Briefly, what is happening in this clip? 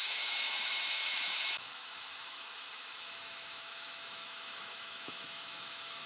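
Paint spraying onto the box.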